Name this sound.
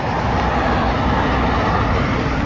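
vehicle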